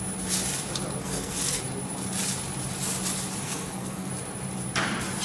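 Stamping machine running: a steady low hum, with a short hissing stroke about once a second as it cycles.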